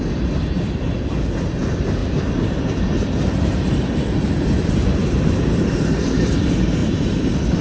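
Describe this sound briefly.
Freight train of tank cars and covered coil cars rolling past, its steel wheels on the rails making a loud, steady rumble.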